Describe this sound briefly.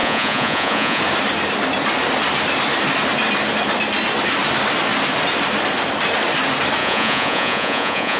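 Freight train's cars rolling past at speed: a steady rush of steel wheels on rail, with regular clacks as the wheels cross rail joints.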